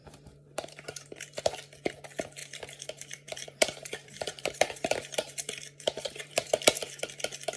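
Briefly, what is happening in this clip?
Fork beating batter in a plastic tub.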